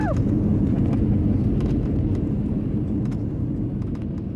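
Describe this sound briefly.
Jet airliner cabin noise heard from a window seat.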